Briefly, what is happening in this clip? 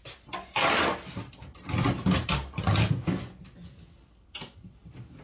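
Things being rummaged through low in a kitchen cabinet.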